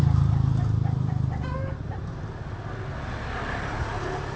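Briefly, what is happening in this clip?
Road traffic: motor vehicles rumbling past.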